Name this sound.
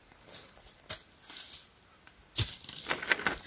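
plastic bag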